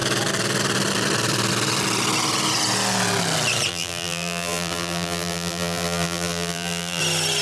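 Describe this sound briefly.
A car doing a burnout: its engine held at high revs with the rear tyres spinning on the pavement.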